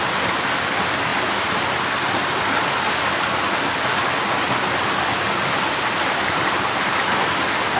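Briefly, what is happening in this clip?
Water cascading down a small rocky waterfall into a stream: a steady, unbroken rush of water.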